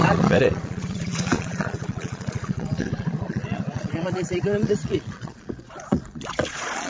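A small boat motor running with a fast, steady low pulse, which weakens about six seconds in. Brief voices come over it at the start and around four and a half seconds in.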